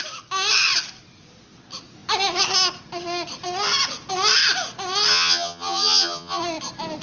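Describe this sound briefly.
Newborn baby crying while being bathed.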